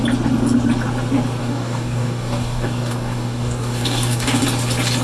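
Submersible pump humming steadily while the vinegar descaling solution circulates through the tankless water heater, with liquid trickling and splashing as it returns.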